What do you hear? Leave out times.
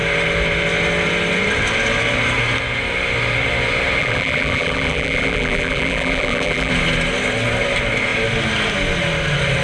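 Race car engine heard from inside the cockpit, running hard and rising and falling in pitch again and again as the car accelerates and lifts around a short oval.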